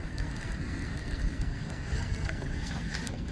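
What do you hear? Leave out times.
Wind rumbling on the microphone, with faint scattered clicks and a faint steady high hum.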